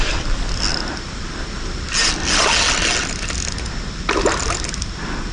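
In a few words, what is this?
fish splashing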